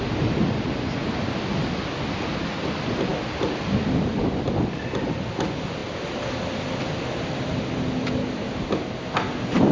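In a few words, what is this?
wind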